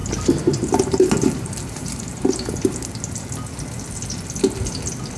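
Scattered light taps and patters as chopped onion is added to a cooking pot, in small clusters over a faint background hiss.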